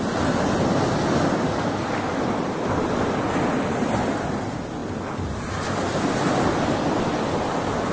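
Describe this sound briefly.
Sea waves breaking on a sandy shore.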